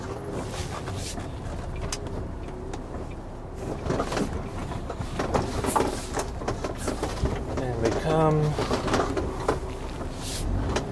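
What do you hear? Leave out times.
A heavy goods vehicle's diesel engine running at low speed, heard from inside the cab as the lorry manoeuvres slowly, with a few scattered clicks and knocks.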